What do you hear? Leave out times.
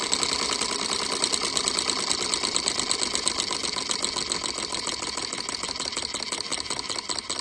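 Small gas-fired Stirling engine running with a rapid, even mechanical beat.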